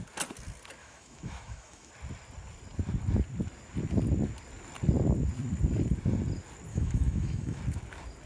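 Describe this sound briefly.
A bicycle being ridden along a road.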